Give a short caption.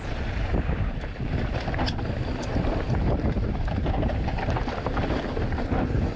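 Wind rushing over the microphone of a mountain bike speeding downhill, mixed with the tyres rolling over hard-packed dirt trail.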